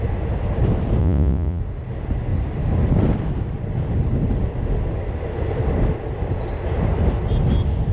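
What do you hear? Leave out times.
Steady rumble and wheel clatter of a passenger train coach running at speed, heard from its open doorway.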